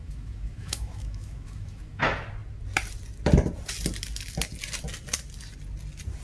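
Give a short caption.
Paper rustling and small clicks as rolled construction paper is handled and a glue stick is rubbed on it.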